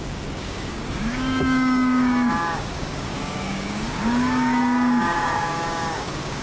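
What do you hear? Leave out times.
Cattle mooing: about five long, drawn-out moos one after another.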